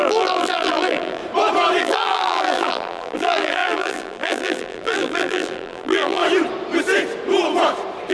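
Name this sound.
chanting group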